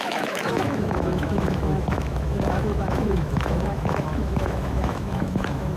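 Footsteps on an asphalt road, about two a second, from someone walking with the camera.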